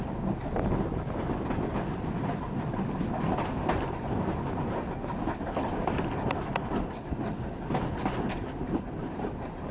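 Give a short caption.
Railway carriage rolling along the track, heard from an open carriage window: a steady rumble of wheels on rail with irregular clicks and clacks over the rail joints.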